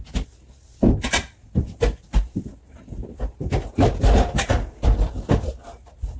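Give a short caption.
Irregular knocks, clunks and clatter from hands-on work on kitchen cabinets, a stepladder and a paint can.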